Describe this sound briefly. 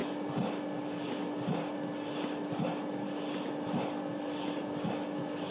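A large fire burning under forced air: a steady hum and rushing.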